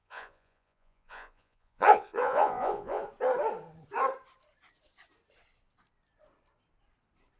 Sound effects > Animals
ANMLDog 2 dogs barking
2 dogs barking in a suburban backyard. Recorded with Zoom H6e and processed in iZotope
bark, dog, barking